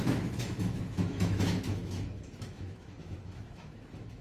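Small three-wheeled motor tricycle's engine running as it rides past close by, loudest in the first second or two and fading over the rest.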